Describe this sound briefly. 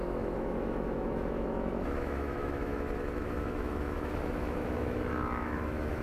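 Kawasaki Ninja 400's parallel-twin engine running at a steady cruise while ridden, with wind rumbling on the helmet microphone.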